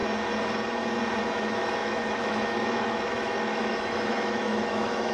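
Bridgeport milling machine spindle running, its original three-phase 220 V motor fed by a variable frequency drive and turning the spindle through a one-to-one poly-V belt. A steady mechanical hum made of many held tones, not changing in speed.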